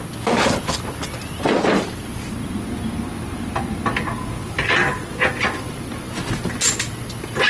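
A handful of irregular knocks and clunks as a spoked bicycle wheel is handled and fitted onto a trike's rear axle shaft, with the hub and metal parts bumping against the frame.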